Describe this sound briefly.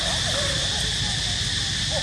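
Steady, high-pitched chorus of forest insects.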